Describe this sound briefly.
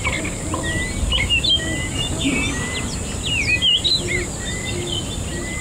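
Wild forest birds chirping and whistling in short, scattered calls, several voices overlapping.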